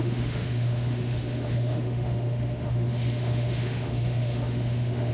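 Brastemp top-loading washing machine running with a load of sheets: a steady low motor hum over an even hissing whir.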